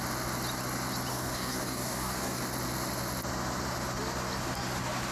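A steady low hum with a few fixed pitches under an even background hiss.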